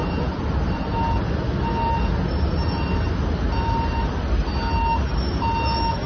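Vehicle reversing alarm giving short single-pitch beeps about once a second over the low rumble of an idling engine.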